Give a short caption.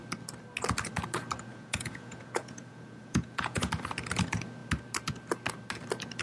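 Typing on a computer keyboard in irregular bursts of key clicks with short pauses, as a PowerShell command is entered.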